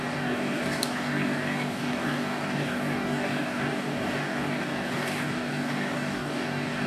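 Steady low hum of room or equipment noise, with one faint tick about half a second in.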